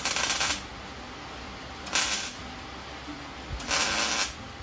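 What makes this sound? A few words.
welder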